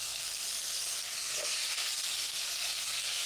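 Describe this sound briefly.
Diced potatoes going into hot butter with onions in a pot and sizzling steadily as they fry.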